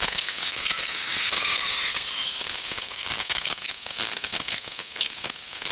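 Hand work on a fibreboard interior trim panel: irregular sharp clicks and scrapes as the panel's clips and edge trim are worked with fingers and a screwdriver, with a few faint squeaks.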